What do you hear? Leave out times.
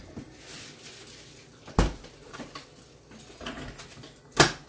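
Kitchen clatter.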